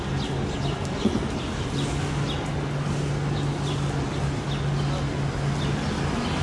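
Street ambience: a steady low engine hum from traffic, with a small bird giving short high chirps over and over, about one every half second.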